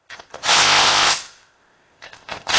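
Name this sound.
impact driver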